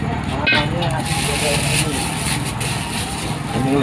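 A metal ladle strikes a steel wok once with a sharp clank about a second in. Under it runs a steady low hum, with a faint hiss from the hot wok after the strike.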